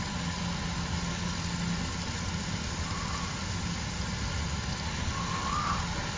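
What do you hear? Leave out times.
Steady rushing hiss of water running from a garden hose into an old clay waste pipe, flushing it to test whether it still drains, with a low hum that comes and goes.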